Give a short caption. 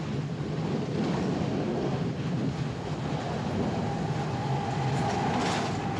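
Two passenger trains passing each other on parallel tracks, heard from an open carriage window: a continuous loud rumble of wheels running on the rails.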